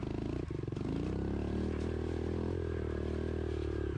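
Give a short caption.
Pit bike engine being ridden hard up a rough trail, revving up and dropping back again and again.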